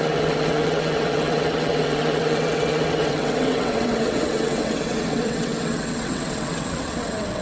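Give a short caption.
Power-driven rotary cutter cutting into a silver maple blank on a wood lathe: a steady motor hum under a rasping scrape of wood.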